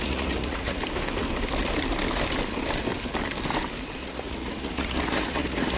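Mountain bike rolling fast down a dirt trail: wind rumbling on the microphone and tyres on dirt, with constant small rattles and knocks from the bike over bumps.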